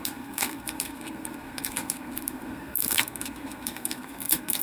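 Foil booster pack crinkling and crackling in the fingers as it is worked open by hand, with a short louder tearing rip about three seconds in.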